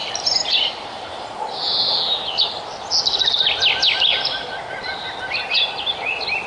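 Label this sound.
bird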